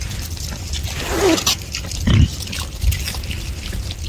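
Dorper sheep calling: a short call a little after a second in, then a brief low call a little after two seconds, the loudest sound.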